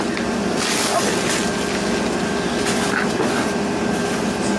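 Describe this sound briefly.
Plastic shipping mailer being torn open and rustled by hand.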